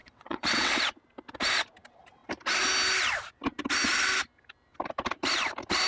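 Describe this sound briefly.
Cordless Makita drill-driver backing out Phillips screws from an electric unicycle's plastic shell panels: about a dozen short whirring bursts, one or two per screw.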